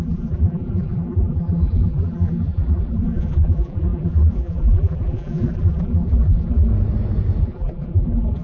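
Steady low rumble of a car driving at motorway speed, heard from inside the cabin: tyre and engine noise, with a brief thump about three and a half seconds in.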